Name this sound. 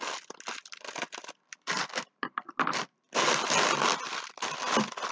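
plastic bag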